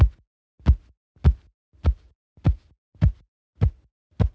Beating Chest Whilst Wearing Suit
Recording of me beating my chest whilst wearing a suit.
Mid frequency fabric rustle, low-mid frequency and bass thuds.
Recorded with an Aston Origin condenser microphone.
Corrective Eq performed.
chest, thud, wearing-suit, hitting, beat, rustle, rustling, thudding, hit, fabric, suit, beating